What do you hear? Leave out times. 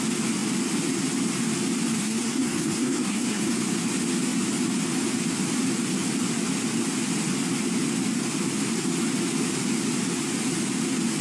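Brooks Falls, a low, wide river waterfall, rushing steadily: an even, unbroken noise of pouring water.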